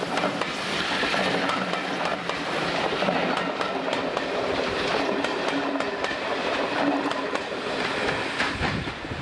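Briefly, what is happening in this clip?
A steam-hauled train of passenger coaches rolling past close by, its wheels clattering over the rail joints in a rapid run of clicks.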